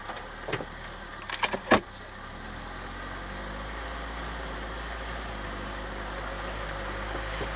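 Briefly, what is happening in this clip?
Willys flat-fender jeep's four-cylinder engine running under load as the jeep drives, its pitch rising and falling with throttle.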